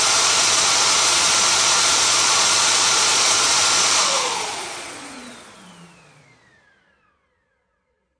Sound effects > Objects / House appliances
250726 - Vacuum cleaner - Philips PowerPro 7000 series - Vacuum cleaner 1m away highest setting (focus on all elements)
7000, aspirateur, cleaner, FR-AV2, Hypercardioid, MKE-600, MKE600, Powerpro, Powerpro-7000-series, Sennheiser, Shotgun-mic, Shotgun-microphone, Single-mic-mono, Tascam, Vacum, vacuum, vacuum-cleaner